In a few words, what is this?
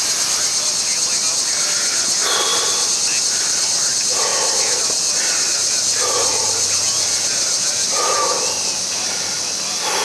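breathing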